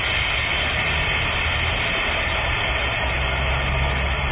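Air hissing steadily at an air spring's fill valve as an air hose chuck is held on it, over a low steady hum.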